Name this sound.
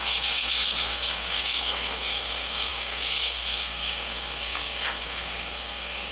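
airbrush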